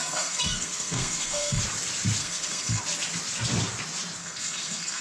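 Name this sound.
water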